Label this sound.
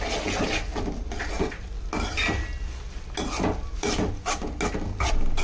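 spoon stirring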